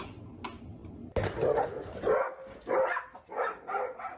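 A mechanical metronome ticks a couple of times. About one and a half seconds in, dogs break into a run of loud barks, one every half second or so.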